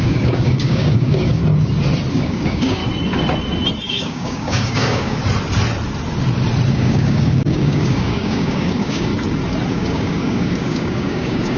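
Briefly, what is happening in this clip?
Steady low rumbling background noise with a few brief high-pitched tones.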